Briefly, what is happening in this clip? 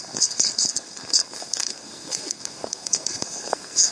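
A crowd of rabbits eating, their chewing making many crisp, irregular crunching clicks.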